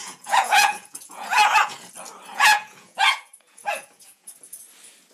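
Dog barking during rough play: about six short, loud barks in the first four seconds, then it falls quiet.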